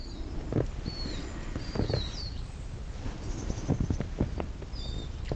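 Small birds singing in the woods: short high chirps that slide downward, repeated every second or so. A few soft knocks and taps sound in between.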